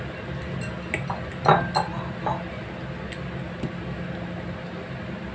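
A few knocks and clinks of a metal pizza pan as a ball of dough is set into it, the loudest a little under two seconds in. After that only a steady background hum remains while the dough is pressed out by hand.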